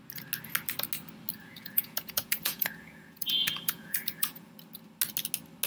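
Typing on a computer keyboard: irregular keystrokes in quick runs with short pauses as words are typed.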